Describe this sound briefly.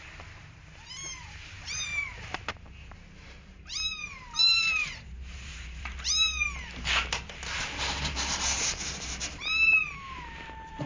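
Young kittens meowing over and over.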